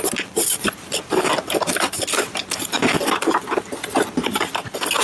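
Rapid jumble of clicks, taps and scrapes from hand tools working a plastic power-shovel housing, a putty knife prying at the seam and screwdrivers turning out screws. It is a time-lapse played at 20x speed, so the sounds run together.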